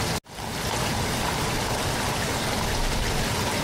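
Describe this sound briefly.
Steady rain-like hiss, a short sound clip looped over and over.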